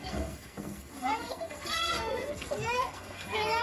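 Young goats bleating: a few high, quavering calls, the first about a second in and another near the end.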